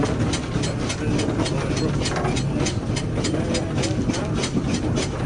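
Third-scale Marshall steam roller's exhaust beating steadily, about three to four chuffs a second, over a low steady rumble.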